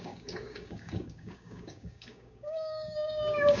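A single long, steady meow lasting about a second, followed near the end by a loud thud as a child flops face-down onto a mattress.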